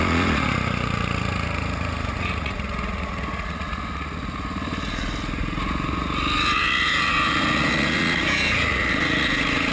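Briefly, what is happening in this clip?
Dirt bike engine running as the bike is ridden along a trail.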